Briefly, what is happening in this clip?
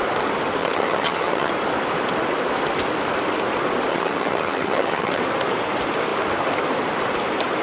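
Mountain river rushing steadily over stones, with irregular sharp clicks of a small fixed-blade knife cutting into hard, dry driftwood.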